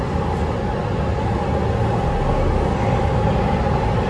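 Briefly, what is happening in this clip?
Ford Ranger 2.2 turbo diesel engine running steadily, heard from inside the cab as the pickup drives slowly along a rough dirt track, growing gradually louder.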